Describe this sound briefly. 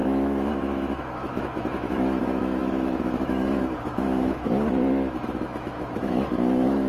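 Dirt bike engine running under way at a steady throttle, its note dipping and swooping back up several times as the throttle is eased and reopened.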